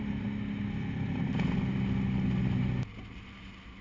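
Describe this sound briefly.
Exhaust of a 12-valve VR6 engine in a Mk4 VW Golf, through a 2.5-inch exhaust with no resonator and an OBX header, heard at the tailpipes while driving. The revs climb and drop back several times.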